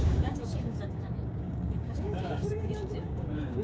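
Steady low rumble of a car driving through a road tunnel, heard from inside the car, with a voice talking over it in the second half.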